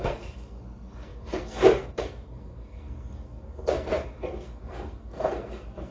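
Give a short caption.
A silicone spatula knocking and scraping against a glass measuring cup as thick sauce is scraped out of it onto chicken in a ceramic baking dish: about ten short, irregular light knocks.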